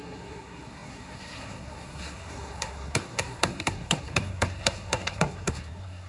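A quick run of about a dozen sharp knocks, about four or five a second, starting about two and a half seconds in: a plastic ice cream tub being knocked against the rim of an aluminium pot to free the block of ice cream.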